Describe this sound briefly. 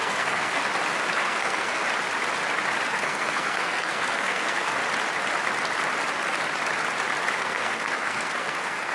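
Concert-hall audience applauding.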